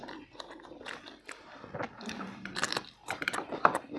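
People chewing and crunching food, with irregular short crisp crunches and mouth clicks.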